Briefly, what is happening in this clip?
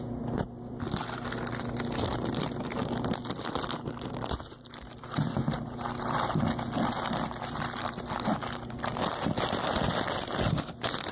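Crinkly plastic packaging of a pair of LED safety glasses being worked open by hand: irregular rustling and crinkling with sharp crackles, stopping and starting in short pauses.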